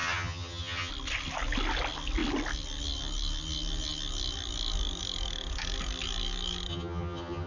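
Carp reel's spool ratchet ticking fast and steadily as a running fish takes line, stopping abruptly near the end, over a few knocks of handling gear at the start and a constant low rumble.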